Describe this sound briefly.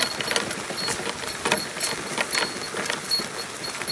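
A Sacco dog cart rolling along a sandy dirt road behind a trotting dog: continuous rattling and clicking from the cart's frame and wheels, with a quick rhythm of clip-clop-like footfalls and a faint regular high tick.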